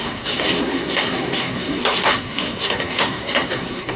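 A spoon stirring glue in a plastic bowl, with light, uneven clicks as it knocks against the bowl, the loudest about two seconds in.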